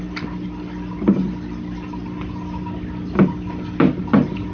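Eating sounds at a table: a few short, sharp smacks and clicks from chewing pizza and handling it on a paper plate, the loudest two close together near the end, over a steady low hum.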